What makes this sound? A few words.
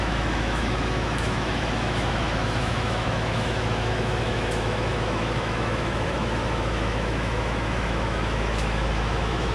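truck engine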